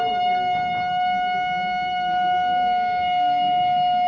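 Shofar blown in one long, unbroken blast on a single steady note.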